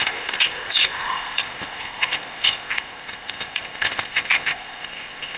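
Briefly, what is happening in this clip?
Masking tape being pulled off the roll, torn and pressed onto a plastic go-kart body panel to mask it for paint, with tape rolls set down on a plastic table: a string of sharp clicks and short rips.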